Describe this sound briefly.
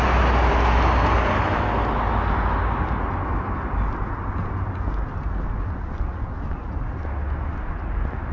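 Road traffic on a wide city avenue.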